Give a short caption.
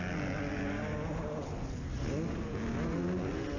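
MX1-class motocross bike engines at race pace, heard close up from a helmet-mounted camera: the rider's own engine revving up and dropping back over and over as it shifts and accelerates out of turns, with other bikes running close by.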